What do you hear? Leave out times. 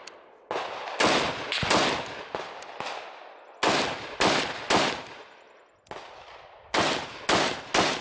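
Adams Arms SF 308 .308 rifle firing rapid strings of a few shots at a time, each string trailing off in a long echo. The rifle is fired first with a flash hider.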